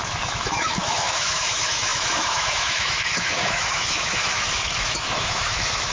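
Chicken pieces frying in spiced oil in an aluminium kadai while being stirred with a spatula: a steady sizzling hiss with a few light scrapes, over a low rumble. The masala has cooked down until the oil separates.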